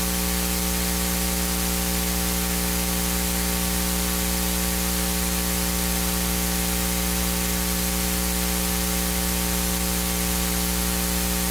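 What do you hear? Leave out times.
Steady electrical mains hum, a low tone with a ladder of buzzing overtones over a constant hiss.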